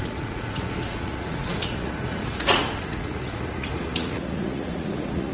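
Running water with drips and a couple of short splashes, as in washing at a sink; the high hiss of the flow stops about four seconds in.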